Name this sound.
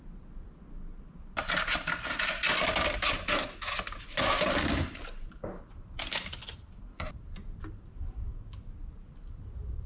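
adhesive tape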